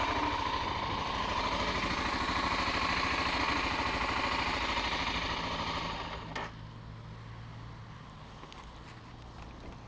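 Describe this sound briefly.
BMW F650 motorcycle riding with engine, wind and road noise on the rider's camera.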